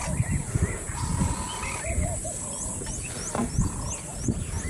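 Wind buffeting the microphone in low gusts and thumps, with birds calling; one bird repeats a short, high rising chirp about three times a second from about halfway through.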